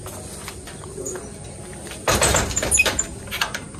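A louvered door rattling and clattering as it is handled, with clicks from its metal latch, about two seconds in.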